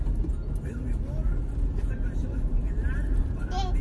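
Steady low road rumble inside a moving car's cabin, with a small girl's voice coming through softly in brief snatches and a short higher sound from her near the end.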